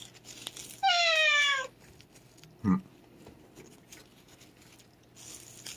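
A domestic cat meowing once: one long meow, falling in pitch, about half a second in. A brief low thump follows about two seconds later.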